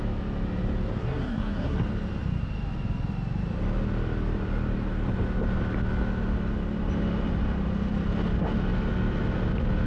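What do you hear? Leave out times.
Motorcycle engine running steadily while riding along a road.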